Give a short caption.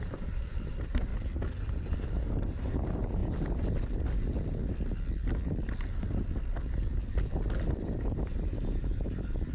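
Mountain bike being ridden over rough, rocky trail: a steady low rumble of tyres and wind, with frequent short clatters and knocks from the bike jolting over rocks and roots.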